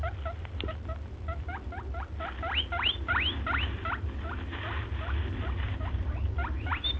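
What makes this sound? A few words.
animal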